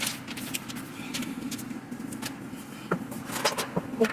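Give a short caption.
Flat-pack furniture parts being unpacked and handled: white metal mesh panels and metal tubes knocking and clattering, and cardboard packaging rustling and scraping, in many short irregular knocks with bursts of rattling. A steady low hum runs underneath.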